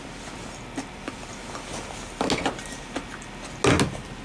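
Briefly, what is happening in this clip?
Cutlery clinking against a dish a few times, with short ringing tones.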